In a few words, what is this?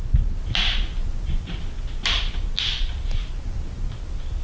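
laptop case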